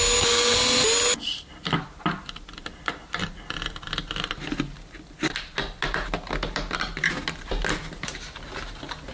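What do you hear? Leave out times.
Workbench handling noises: tape being torn and pressed on, plastic crinkling, and clicks and knocks of small parts.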